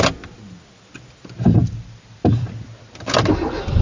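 Car interior with several short clicks and knocks as the driver works the controls to start the car. A low hum sets in partway through, and a louder low rumble comes right at the end as the engine catches.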